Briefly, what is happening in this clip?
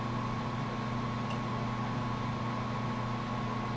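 Lampworking bench torch burning with a steady hiss, over a constant low hum and a thin steady whine of running workshop equipment; a few faint ticks.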